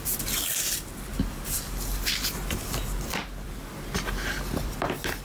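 Light rustles and scattered sharp clicks of masking tape being pressed onto leather and trimmed by hand at a workbench.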